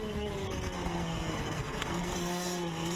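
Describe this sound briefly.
Rotax DD2 kart's 125 cc two-stroke engine, heard onboard at racing speed, its revs climbing on the straights and dropping off into the corners several times over.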